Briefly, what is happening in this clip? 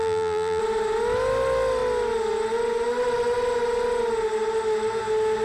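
Mini FPV quadcopter's electric motors and propellers whining steadily, the pitch rising and dipping as the throttle changes.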